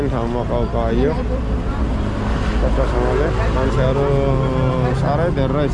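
A person's voice, at times holding notes steady for a second or more, over a steady low hum.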